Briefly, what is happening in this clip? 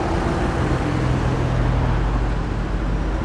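City bus and cars driving past close by, a steady rumble of engines and tyres.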